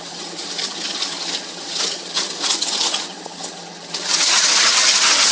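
Newspaper being crinkled and rustled: soft, scattered crackles for about four seconds, then a loud, dense crinkling starts up again near the end.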